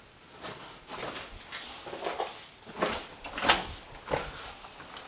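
Footsteps on loose, rocky ground in a mine passage: irregular steps with scrapes and knocks, roughly one every half second to a second.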